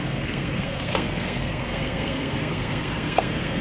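Steady hum of road traffic with a low rumble, and two faint clinks, about a second in and near the end.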